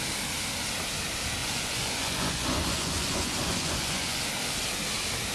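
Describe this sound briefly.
Karcher K7 pressure washer spraying through an MJJC snow foam lance.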